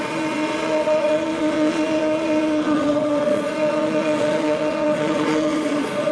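Stainless steel hand (immersion) blender running at a steady speed in a pot of cooked spinach, puréeing it. The motor gives a constant whine.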